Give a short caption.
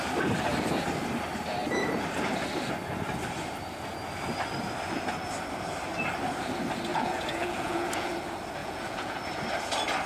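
Norfolk Southern diesel freight locomotive and its loaded gondola cars rolling slowly past, with wheels clicking over rail joints and now and then a faint high wheel squeal.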